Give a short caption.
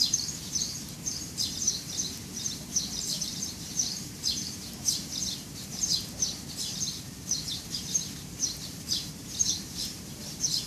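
Small birds chirping all through in short, high, closely repeated notes, over a steady low background hum.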